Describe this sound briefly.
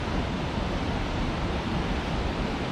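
Fast whitewater of the Big Almaty River rushing down a concrete channel and over low weirs, a steady even rush.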